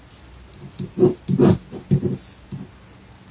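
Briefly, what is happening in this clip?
Pen scratching on paper in clusters of quick, short sketching strokes, with short pauses between the clusters.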